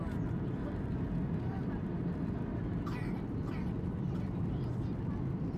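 Steady cabin noise of a Boeing 737-800 in flight, heard from a window seat: a constant low rumble of its CFM56 jet engines and the air rushing past the fuselage, with faint voices over it.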